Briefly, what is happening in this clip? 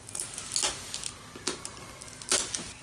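Small hand tool scraping and clicking along the edge of a cardboard box as the seal is slit open: a few short, irregular scratches and clicks.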